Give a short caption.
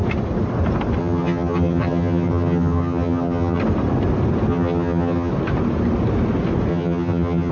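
Car driving along a road, heard from inside the car: a steady rumble of tyres and engine with a few faint ticks.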